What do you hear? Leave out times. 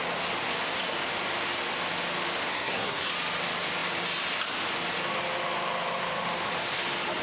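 A 4000-ton hot forging hydraulic press working a red-hot billet.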